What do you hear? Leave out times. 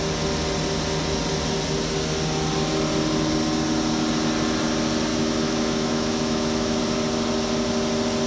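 Atta (wheat flour) mill plant running: a loud, continuous machinery drone with several steady hum tones, from its motors, grinder and elevator working together.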